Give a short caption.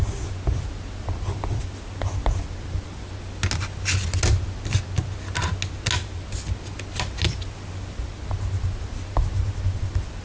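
Graphite pencil sketching on sketchbook paper: quick, light scratching strokes.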